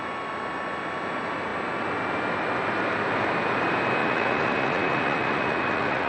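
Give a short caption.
Radio-controlled model airplane in flight, heard from its onboard camera: a steady whine from the motor and propeller over a rush of wind noise.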